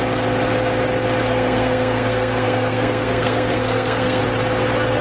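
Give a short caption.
Concrete mixer truck running while it discharges concrete down its chute.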